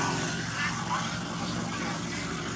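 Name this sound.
engine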